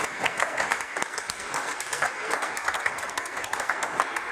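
Small crowd of spectators applauding, a dense patter of individual hand claps.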